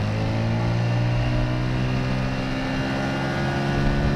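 Small boat's motor running under throttle, its note slowly climbing as the boat gathers speed to get up on plane.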